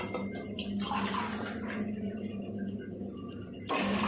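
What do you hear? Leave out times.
Water poured from a tumbler into a pressure cooker of masala.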